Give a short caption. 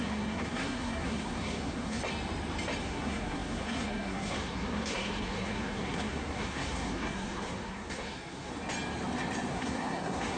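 WDP4D diesel-electric locomotive.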